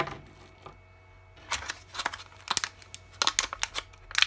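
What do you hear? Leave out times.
Clear plastic blister packaging and a small plastic parts bag crinkling and crackling as they are handled and opened.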